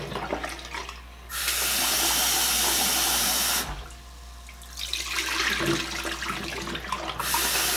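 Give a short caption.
Rice being washed in a rice cooker's inner pot at a sink.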